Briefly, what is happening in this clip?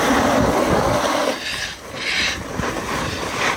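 Snowboards sliding over hard, scraped snow.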